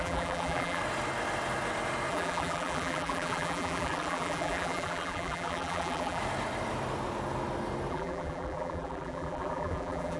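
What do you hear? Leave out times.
Volvo FH540's 13-litre straight-six diesel engine idling steadily.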